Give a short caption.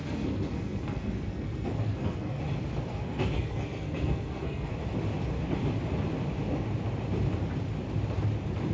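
Interior running noise of a JR 415-series electric multiple unit at speed: a steady rumble of wheels on rail, with scattered clicks from rail joints.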